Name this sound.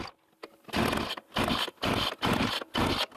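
snowmobile engine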